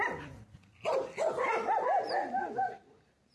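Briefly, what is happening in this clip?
A group of dogs barking and yipping over and over, in runs with short pauses between them.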